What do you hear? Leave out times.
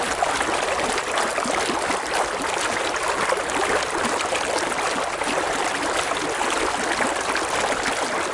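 A shallow stream of water running and trickling over stones, a steady bubbling rush with no pauses.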